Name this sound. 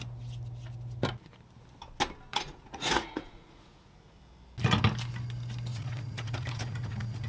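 cooking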